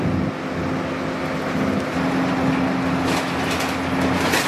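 Moving bus heard from inside the passenger cabin: a steady engine hum and road noise, with a few sharp rattles and knocks a little past halfway.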